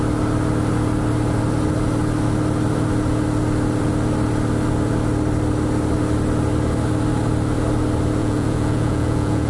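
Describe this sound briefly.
Cessna 172's piston engine and propeller running at a steady cruise drone, heard inside the cabin.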